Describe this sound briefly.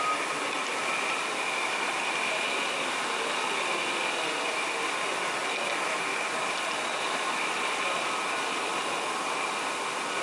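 Model train running along the track: a steady motor and gear whir mixed with wheel-on-rail rolling noise, with a few light clicks along the way.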